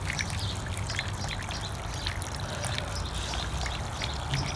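Steady trickling and splashing of water churned up by a motorised LEGO toy boat's propeller as it moves through the pool.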